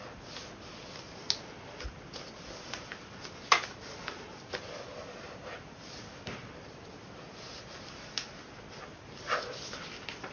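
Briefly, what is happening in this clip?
A sheet of paper being folded and creased by hand on a table: scattered short rustles and crackles of paper.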